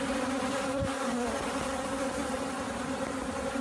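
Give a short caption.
Honeybees buzzing close by, a steady even hum from the wingbeats of many bees, with a couple of brief soft taps.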